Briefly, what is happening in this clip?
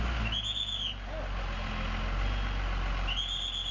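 Bus engine running at low revs as the bus manoeuvres.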